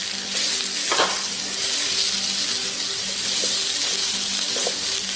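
Eggplant pieces in spice masala sizzling as they fry in oil in a non-stick pan, stirred with a silicone spatula. There is a short scrape of the spatula about half a second in.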